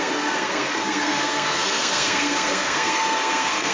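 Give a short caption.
Steady electric whir of barbershop hair-cutting tools running without a break, with a thin steady whine in it and faint voices underneath.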